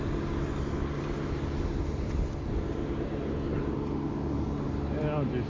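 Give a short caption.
An engine running steadily at idle, a low even drone that holds one pitch throughout, with a few brief fainter sounds over it late on.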